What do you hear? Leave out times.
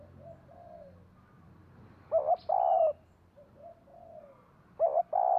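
Female spotted dove cooing, the call a hen uses to draw in males.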